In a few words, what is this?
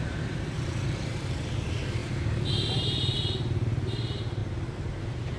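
motorbike traffic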